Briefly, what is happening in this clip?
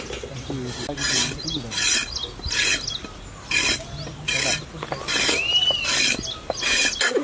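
A blade being sharpened on a wet stone.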